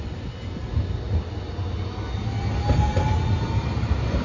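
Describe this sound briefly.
Hiroden Green Mover LEX (1000 series) low-floor tram approaching and passing close on street-running track.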